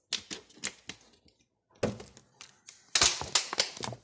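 Irregular sharp clicks and knocks from things being handled: a few light clicks, a heavier knock about two seconds in, and a quick run of loud clicks near the end.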